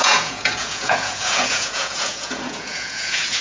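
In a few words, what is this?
spatula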